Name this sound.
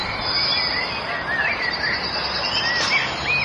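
birds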